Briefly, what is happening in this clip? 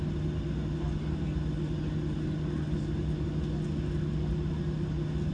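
Steady cabin noise inside a Boeing 737-700 taxiing: the drone of the engines at low taxi power and the cabin air, with two constant hums over a low rumble.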